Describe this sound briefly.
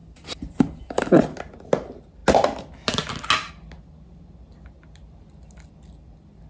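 Kitchen handling noises.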